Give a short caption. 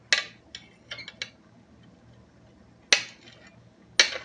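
A chef's knife scraping and tapping on a cutting board as chopped carrots and green onions are swept off it into a pot: about a dozen short, irregular clicks and scrapes.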